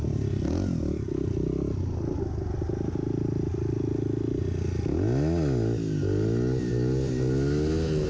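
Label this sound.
dirt bike engine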